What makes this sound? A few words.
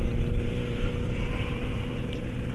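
engine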